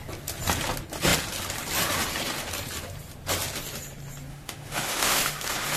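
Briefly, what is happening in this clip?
Plastic carrier bags crinkling and rustling in irregular bursts as hands rummage through them and the packets inside a cardboard box.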